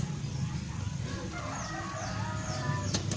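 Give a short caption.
Birds calling in the background.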